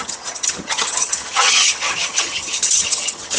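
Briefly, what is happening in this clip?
A golden retriever making dog sounds in short, irregular bursts while being petted, with rustling from hands on its fur.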